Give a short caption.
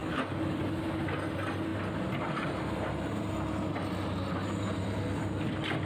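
Excavator's diesel engine running steadily at close range, with a constant low hum and a few short metallic clatters.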